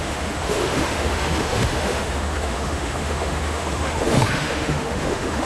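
River water rushing steadily around crocodiles feeding on a carcass in the shallows, with a few brief splashes.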